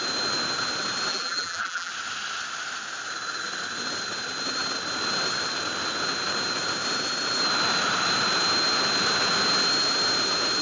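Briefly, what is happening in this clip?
Sport motorcycle at highway speed, heard from a rider-worn camera: a steady rush of wind over the engine.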